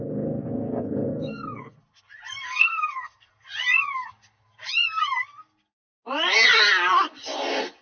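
Domestic cat meowing. A low, dense rumble stops about one and a half seconds in; then come four short meows, each rising and falling in pitch, a longer, louder harsh yowl and a brief noisy burst. The low rumble starts again near the end.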